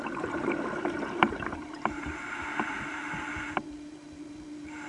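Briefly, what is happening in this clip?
A scuba diver breathing through a regulator underwater.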